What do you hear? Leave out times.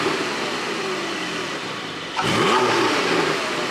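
Porsche 718 Boxster GTS 4.0's flat-six engine, free-revved through a fully open exhaust in a series of quick blips, each rising sharply and falling back. It pops and crackles on each overrun from an ECU pop-and-crackle tune. It settles to a steady idle briefly between runs of blips.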